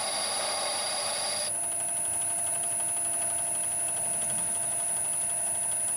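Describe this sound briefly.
Small metal lathe running with a steady whine while its cutting tool turns an EN16T steel stud.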